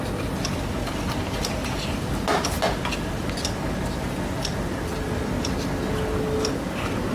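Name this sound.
clock tick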